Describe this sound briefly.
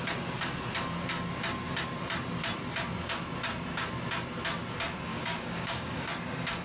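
Hand hammer striking a red-hot steel bar on an anvil in quick ringing blows over a steady low hum.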